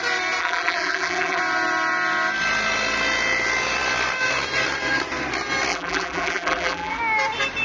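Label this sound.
tractor horn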